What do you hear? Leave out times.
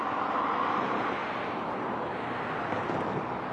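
Freight train rolling past on the line.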